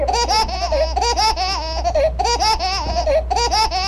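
High-pitched laughter in quick, rhythmic bursts of rising and falling 'ha-ha' notes, over a steady low hum.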